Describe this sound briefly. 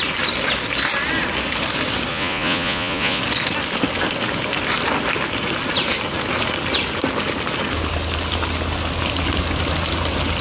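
Stingray pieces frying in spiced masala in a large iron kadai, a steady sizzle and crackle.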